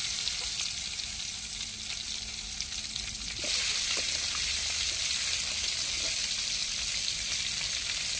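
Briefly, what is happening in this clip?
Marinated soya chunks deep-frying in hot oil in an aluminium pan.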